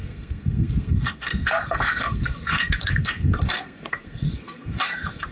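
A gas canister handled and fitted into the canister holder of a folding portable camp stove: a run of clicks and metallic clinks, then one sharp click about four and a half seconds in. A low rumble lies underneath.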